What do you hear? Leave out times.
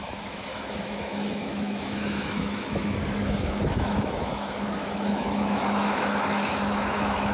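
Rockwell Commander 690's twin turboprop engines running at taxi power: a steady propeller drone over engine noise.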